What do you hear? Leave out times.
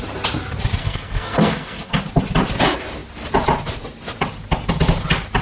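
Pen writing on a surface: irregular light taps and short scratches as equations are written out.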